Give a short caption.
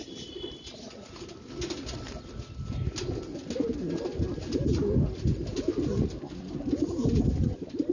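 Several fancy pigeons cooing continuously, many overlapping low coos from different birds.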